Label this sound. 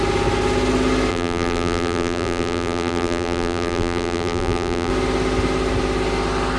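tank engine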